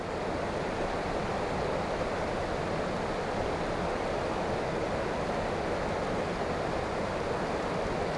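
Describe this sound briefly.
Small woodland creek spilling over a low waterfall.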